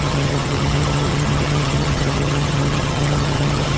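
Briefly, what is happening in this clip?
Helicopter in flight: the steady, loud drone of the rotor and engine, with a constant low hum and no change in pitch or level.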